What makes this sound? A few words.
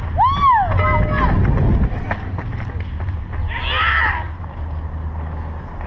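softball bat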